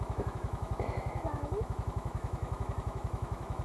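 Motorcycle engine idling at a standstill with a steady, even low pulsing.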